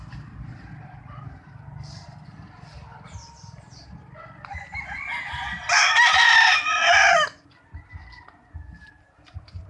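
A gamefowl rooster crowing close by: one long crow starting about halfway through and growing loudest toward its end.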